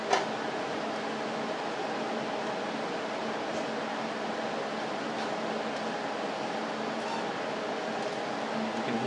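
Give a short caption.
Cooling fan of a Rossi TC205 inverter TIG welder, switched on and idling, running with a steady hum and faint whine.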